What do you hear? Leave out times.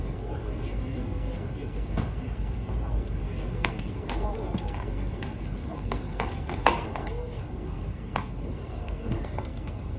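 People talking, with a few sharp clicks and clinks scattered through.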